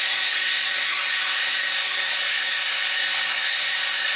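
Homemade CNC router milling a pocket in wood: its 775 DC spindle motor runs with a steady high-pitched whine while the end mill cuts, with no let-up or change in pitch.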